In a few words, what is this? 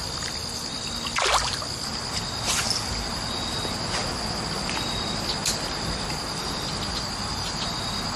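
water splash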